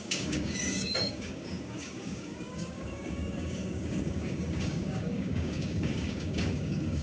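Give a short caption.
BKM-60102 tram running on its rails: a steady low rumble of wheels on track with scattered clicks.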